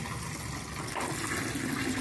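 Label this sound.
running water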